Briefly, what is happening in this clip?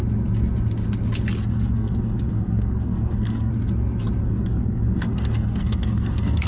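Steady low hum with rustling and clicking, likely from takeout food being handled.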